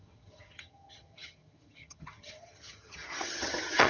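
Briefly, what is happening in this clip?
Two puppies tussling over a piece of biscuit: light scratching and scuffling.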